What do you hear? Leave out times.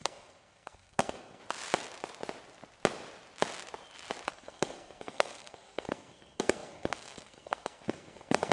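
Fireworks display: a rapid, irregular series of sharp bangs from aerial shells bursting.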